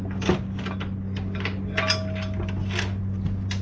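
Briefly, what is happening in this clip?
Anchor chain clinking and rattling against metal as it is handled, a series of sharp metallic clinks over a steady low hum.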